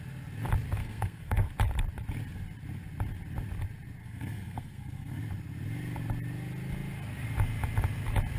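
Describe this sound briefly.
Yamaha DragStar 650 V-twin engine running while the motorcycle is ridden.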